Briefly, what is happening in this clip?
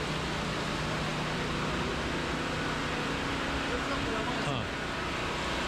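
Loud, steady rush of a fast whitewater mountain river, with people talking faintly behind it.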